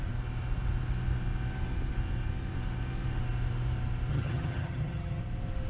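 Minibus engine and drivetrain running under load on a rough dirt road, heard from inside the passenger cabin: a steady low drone with a faint whine above it.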